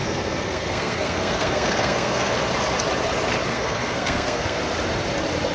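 2014 Hyundai Santa Fe engine idling steadily with the hood open, running smoothly after a repair of its damaged bearings. A light click is heard right at the start.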